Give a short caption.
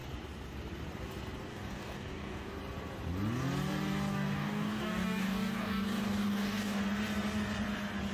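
Vintage two-stroke snowmobiles at a drag-race start: engines running.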